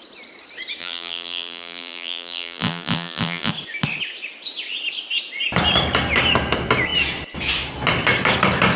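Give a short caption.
Birds chirping and twittering.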